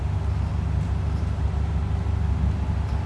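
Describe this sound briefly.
Bus in motion heard from inside the passenger cabin: a steady low drone of engine and road noise.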